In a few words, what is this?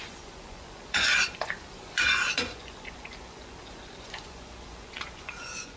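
spoon in pot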